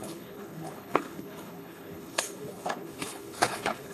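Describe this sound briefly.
Hands handling and turning a cardboard smartphone box, with scattered sharp taps and short scrapes of fingers and box edges, over a faint steady hum.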